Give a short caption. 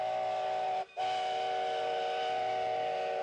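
K-36 2-8-2 narrow-gauge steam locomotive no. 484 sounding its steam whistle, several tones together, in a long, long, short, long pattern: the grade-crossing signal.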